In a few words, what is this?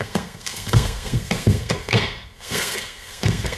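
body movement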